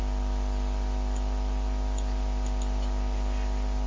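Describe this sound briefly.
A steady, unchanging low hum with many even overtones, with faint scattered high ticks over it.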